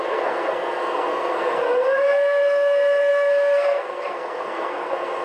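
Gauge 1 model steam locomotive sounding its whistle: a short toot near the start, then a longer steady blast of about two seconds that slides up slightly into pitch, over a steady hiss.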